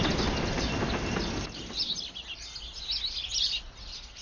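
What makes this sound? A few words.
sparrow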